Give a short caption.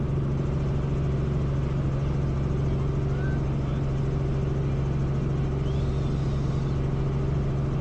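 Helicopter in flight: a steady, loud drone of rotor and engine with a strong low hum that does not change.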